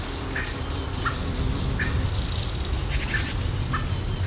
Saint-Martin-de-Nigelles, France - Blackbirds fighting
On the forest a very hot summer day, a lot of mosquitoes, and two blackbirds fighting. It's a territorial fight involving two males.
19 July 2018, 11:30